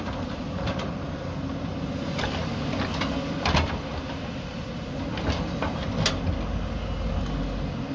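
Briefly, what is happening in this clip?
Hyundai 220 crawler excavator's diesel engine running steadily as the machine digs, with repeated clanks and knocks of the steel bucket against rock and stones.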